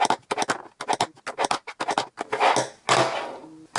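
A fingerboard with soft urethane wheels being popped, flipped and landed on a desktop during frontside kickflip attempts: a quick run of sharp clacks and taps, with a brief stretch of rolling about three seconds in.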